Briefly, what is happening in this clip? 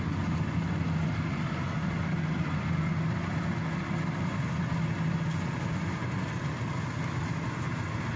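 Maxxi Bimo Evo Xtreme rice combine harvester running steadily as it harvests, its engine and machinery droning without letup.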